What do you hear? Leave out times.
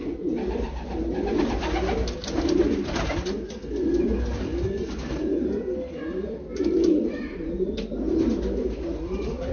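Homing pigeons cooing in their loft, many overlapping rolling coos going on continuously: the courtship and nesting calls of newly paired birds.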